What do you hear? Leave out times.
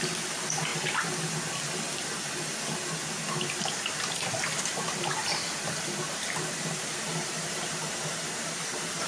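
Water poured from a plastic cup in a thin stream into a shallow tub of water, trickling and splashing steadily over a bathing African grey parrot.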